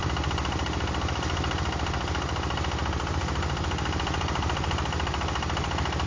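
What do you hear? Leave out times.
An engine running steadily and loudly with a rapid knocking pulse.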